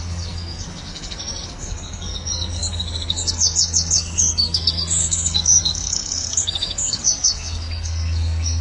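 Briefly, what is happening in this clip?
Several small birds chirping and calling in the trees.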